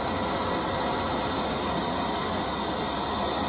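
Bread crumb food extrusion line running steadily: a continuous machine noise with a steady high whine.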